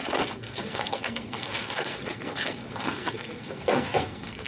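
Sealed trading-card boxes being handled on a table: light cardboard rustling with a couple of sharper taps, one about a third of a second in and one near four seconds.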